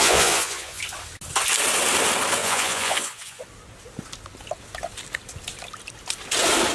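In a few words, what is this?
pouring water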